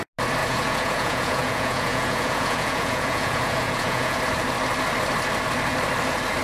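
An emergency vehicle's engine idling steadily, with a brief total dropout about a third of a second in.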